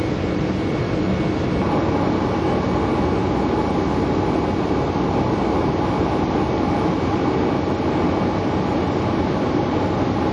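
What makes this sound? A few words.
airliner cabin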